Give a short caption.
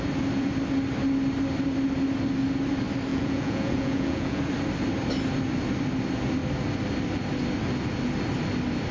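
Steady cabin noise of a Boeing 787-10 taxiing with its engines at low power.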